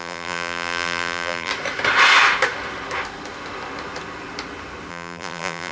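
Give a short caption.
Handling sounds at a sewing and ironing table.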